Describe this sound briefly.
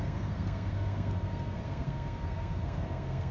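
Cabin of a 2001 Gillig Low Floor transit bus under way: steady engine and road rumble.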